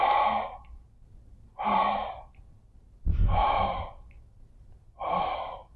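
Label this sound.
breathing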